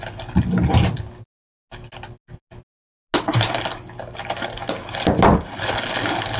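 Artificial flower stems and leaves rustling and clicking as a bunch is handled and trimmed with wire cutters, with sharp clicks about four and a half seconds in. The sound cuts out completely for about two seconds near the middle.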